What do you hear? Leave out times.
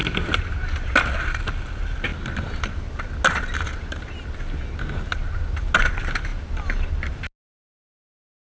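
Skateboarding in a concrete skatepark: wheels rolling over a steady hiss, with a string of sharp clacks and slaps as the board pops, lands and hits the concrete, plus the thud of a fall.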